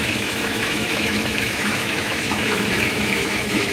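Chicken drumsticks frying in oil on a low flame: a soft, steady sizzle with a faint even hum under it.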